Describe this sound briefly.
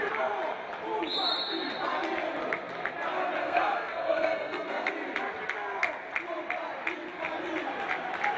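Indoor handball game in an echoing sports hall: the handball bounces and thuds on the wooden court, shoes click, and indistinct shouts from players and the crowd carry on throughout.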